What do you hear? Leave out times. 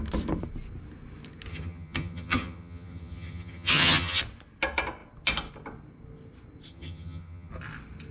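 Metal clunks and clicks from handling the clutch assembly on a 125cc ATV engine.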